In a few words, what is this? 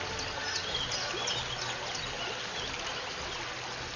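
ambient noise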